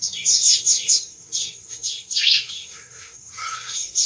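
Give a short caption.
Bar-winged prinia (ciblek) singing.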